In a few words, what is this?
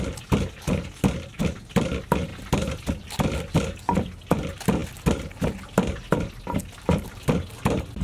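mortar and pestle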